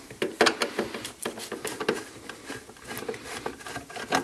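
A screwdriver turning a screw out of the plastic top shroud inside a fridge freezer's freezer compartment: a run of small irregular clicks, ticks and scrapes.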